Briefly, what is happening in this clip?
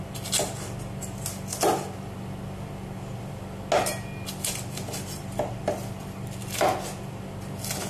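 Kitchen knife cutting red peppers on a wooden cutting board.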